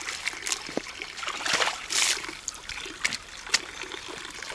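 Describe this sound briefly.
Muddy shoes being rinsed in a small stream.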